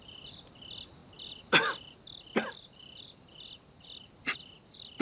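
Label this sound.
cricket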